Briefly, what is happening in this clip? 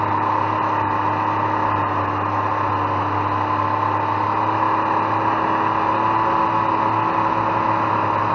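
Snowmobile engine running steadily at trail speed while towing a homemade groomer through snow.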